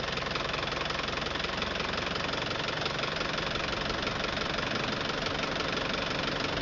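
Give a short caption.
Mitsubishi J53's 4DR6 direct-injected turbo diesel idling steadily.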